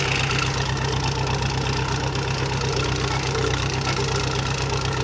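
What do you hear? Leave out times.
Massey Ferguson 130 tractor's four-cylinder Perkins diesel running steadily as the tractor drives along, heard from on board.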